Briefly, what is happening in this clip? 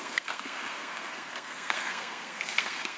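Ice hockey skates scraping and carving across the ice.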